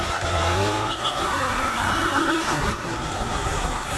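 Honda Titan 160 motorcycle's single-cylinder engine pulling up in revs as the bike accelerates, its pitch rising for about two and a half seconds, then dropping sharply and running on steadily, with wind hiss from riding.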